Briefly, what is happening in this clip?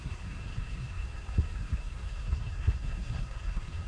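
Underwater ambience in a garden pond, heard through a GoPro's waterproof housing: a steady, muffled low rumble with scattered faint clicks and a thin, steady high tone.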